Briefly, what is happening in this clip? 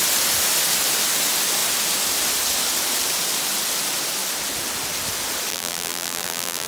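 Small waterfall cascading over rocks.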